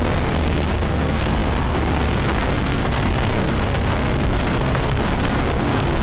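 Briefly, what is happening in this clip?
Motorcycle engine running at riding speed, mixed with loud, steady wind rush on the microphone.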